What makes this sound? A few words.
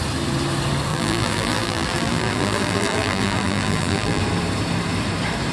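garbage truck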